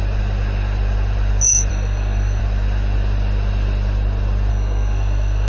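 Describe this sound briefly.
Steady low electrical hum from the recording chain.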